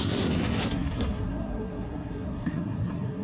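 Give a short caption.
Pneumatic doors of a ZiU-682G trolleybus working at a stop.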